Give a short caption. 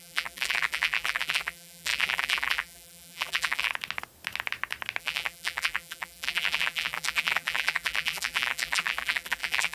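Fast typing on a Zoom75 mechanical keyboard.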